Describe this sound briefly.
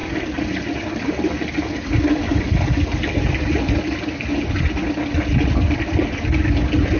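Water running steadily.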